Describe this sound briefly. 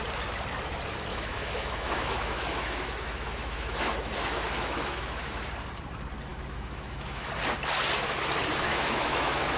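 Small harbour waves lapping against a concrete quay wall.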